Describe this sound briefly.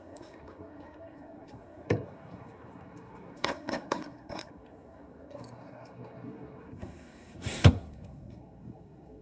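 Close-up kitchen handling sounds: plastic food-storage containers and lids clicking and knocking against the counter, a paper towel rustling, and sliced cucumbers dropping into a glass jar. Sharp clicks and knocks come in scattered clusters.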